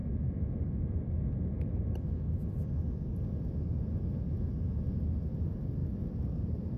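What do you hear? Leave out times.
Airbus A320 cabin noise in flight shortly after takeoff: a steady, even rumble of the engines and airflow heard through the fuselage, with a few faint steady tones above it.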